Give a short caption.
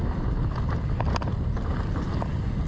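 Fezzari Cascade Peak mountain bike ridden fast down a dirt trail: a steady rumble of tyres on the ground and wind against the microphone, with the bike's chatter and rattles over bumps.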